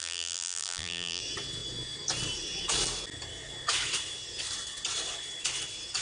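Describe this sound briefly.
Machete blade chopping side branches off a thin sapling pole.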